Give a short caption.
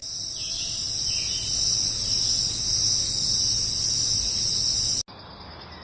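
Insects chirping in a steady high-pitched chorus.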